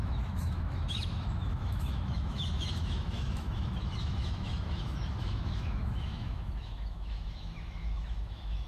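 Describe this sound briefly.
Outdoor ambience: a steady low wind rumble on the microphone, with birds calling and chirping throughout.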